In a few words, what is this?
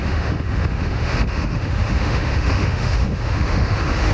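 wind noise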